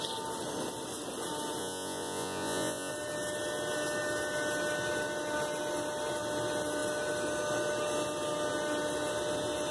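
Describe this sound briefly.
Komo VR510 Mach 1 CNC router spindle running and its cutter routing grooves in a white plastic sheet.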